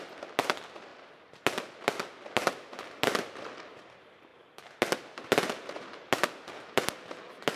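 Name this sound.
fireworks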